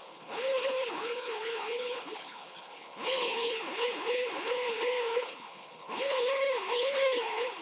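Gasoline chainsaw cutting through an oak log in three bursts of full throttle, each about two seconds long, dropping back to a lower, quieter running between cuts. During each burst the engine pitch sags and recovers as the chain works through the wood.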